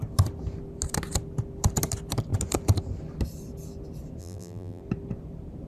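Typing on a computer keyboard: a quick run of keystrokes for about three seconds, then just a few scattered clicks.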